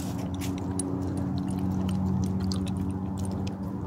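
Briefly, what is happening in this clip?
An elderly small dog eating from a person's hand.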